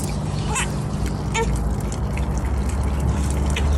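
Water from a homemade fountain trickling over a rock and running down a steel post, with a few separate drips splashing.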